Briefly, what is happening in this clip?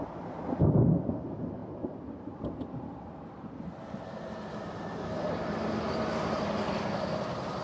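Thunder.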